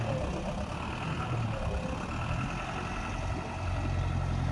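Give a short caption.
Deutz-Fahr tractor's diesel engine running under load as the tractor, bogged in mud with a disc plough behind, tries to drive out; the engine note swells and eases off in stretches, with a couple of sharp knocks.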